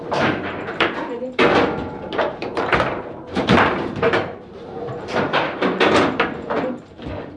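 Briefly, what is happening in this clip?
Table football play: sharp clacks and thuds of the ball struck by the plastic men and of the rods knocking against the table, coming in irregular flurries with rattling in between.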